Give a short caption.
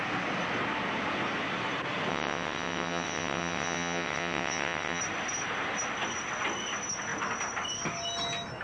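A passenger train hauled by a Class 52 Western diesel-hydraulic locomotive running into the station alongside: a steady rumble and clatter of coach wheels over the rail joints.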